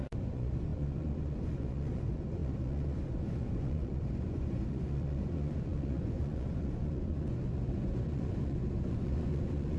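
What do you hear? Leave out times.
Steady road and engine noise heard inside a Jeep Wrangler cruising at highway speed, a constant low rumble.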